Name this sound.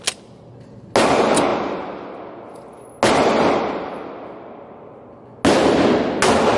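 pistol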